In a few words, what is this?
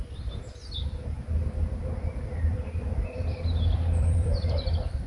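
bird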